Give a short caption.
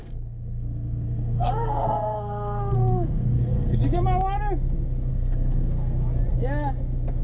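Honda CRX engine idling steadily, heard from inside the cabin, with a person's voice rising and falling in short exclamations over it a few times.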